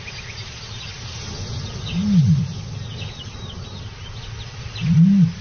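Male ostrich booming: two short, low calls made with the throat pouch, each rising then falling in pitch, one about one and a half seconds in and one near the end. This is the male's territorial and courtship call, with faint high chirping behind it.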